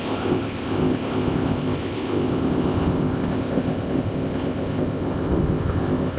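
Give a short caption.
Airboat running at speed across a frozen lake, a loud steady rush of propeller and hull noise mixed with the hull crunching and breaking through thin ice.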